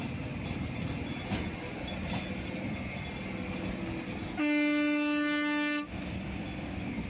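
A vehicle horn sounds once about four and a half seconds in, one steady note held for about a second and a half, over the running engine and road noise heard inside the moving vehicle.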